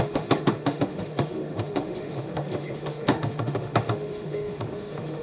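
Light, irregular clicks and taps of a small paintbrush dabbing liquid powder paint into the crevices of a cast decorative frame, several a second.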